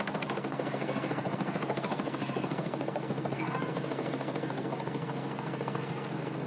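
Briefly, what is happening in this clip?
Light two-bladed helicopter flying low overhead.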